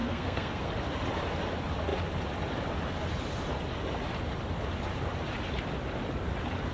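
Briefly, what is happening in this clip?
Steady outdoor rumble of wind buffeting the microphone over the wash of harbour water, with no distinct events.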